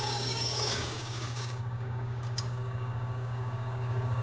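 Sears Craftsman 10-inch band saw running with a steady motor hum, cutting into a wooden board for the first two seconds, its blade too loose. Near the end it is switched off with a click and the hum dies away.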